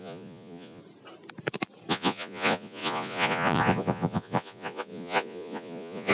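A flurry of small clicks and rustles over a faint steady hum, densest from about one and a half to four and a half seconds in, then a few scattered clicks.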